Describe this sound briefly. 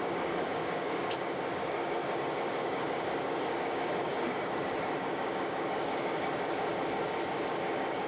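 Diesel locomotive running steadily as it rolls along the track, its engine noise mixed with the wheels on the rails, heard from right beside the hood.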